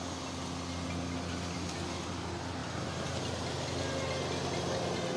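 An engine running steadily at a constant low hum, with no change in speed.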